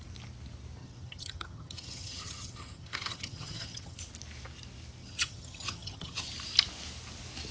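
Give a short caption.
A person chewing and biting a strawberry close to the microphone: repeated wet crunches and mouth clicks.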